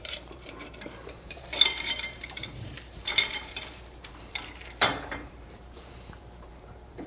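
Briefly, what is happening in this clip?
Dishes and utensils clinking several times, a few sharp ringing knocks spread through, over faint sizzling from a pan on a gas range.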